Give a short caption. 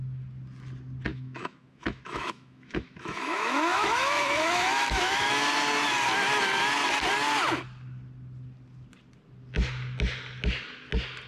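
Battery electric chainsaw cutting into a hemlock trunk in three bursts.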